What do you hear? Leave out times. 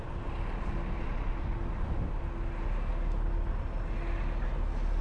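Wind rumbling on a lavalier microphone on a moving bicycle, over steady road traffic noise, with a faint hum that comes and goes.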